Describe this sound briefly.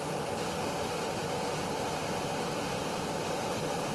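A steady, even rushing noise that does not change, like machine or room background noise.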